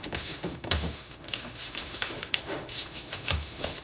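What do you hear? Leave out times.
Sheet of recycled paper rustling and crinkling in irregular short crackles as it is folded, opened out and creased flat by hand.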